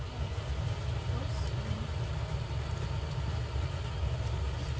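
A steady low rumble with a few faint ticks.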